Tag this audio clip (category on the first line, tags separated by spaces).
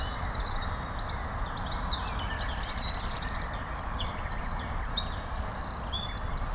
Soundscapes > Nature
meadow soundscape alice-holt-forest phenological-recording nature natural-soundscape field-recording